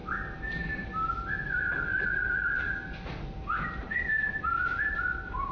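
A person whistling a tune: two phrases, each opening with a quick upward swoop and then stepping down through a few held notes.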